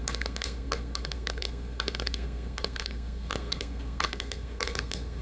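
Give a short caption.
Fingers tapping and scratching on a small hand-held object held right against the microphone: a dense, irregular run of crisp clicks and scratches.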